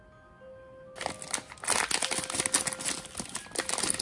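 A foil blind-box bag and its wrapping crinkling and rustling as a toy figure is pulled out by hand, starting about a second in.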